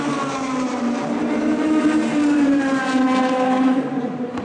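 Formula racing car engine running at high revs along the straight, its pitch falling and rising, then fading about four seconds in.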